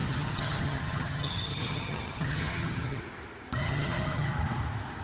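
A volleyball struck again and again in forearm passes, four sharp thuds spaced a second or more apart, echoing in a large sports hall.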